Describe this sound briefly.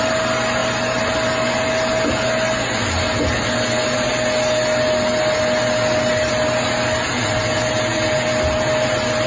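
Canister vacuum cleaner running steadily with a whine, as a small child pushes its floor nozzle about.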